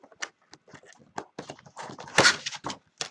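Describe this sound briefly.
A hobby box of trading cards being opened and its foil packs handled.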